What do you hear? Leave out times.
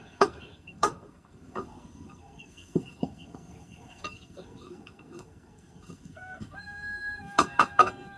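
A rooster crowing.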